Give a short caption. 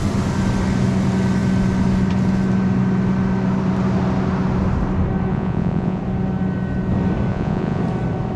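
John Deere 9500 combine's six-cylinder turbo-diesel running at a steady working speed, a constant engine hum that grows slowly quieter.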